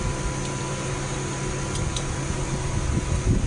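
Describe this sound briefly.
Steady machine hum with a thin high whine.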